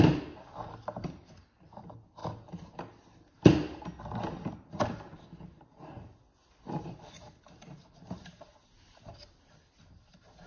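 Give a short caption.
Groove-joint pliers working on a cordless leaf blower's fan hub, with the red plastic blower housing shifted and knocked about on the table: irregular clacks and rubbing with a few louder thumps.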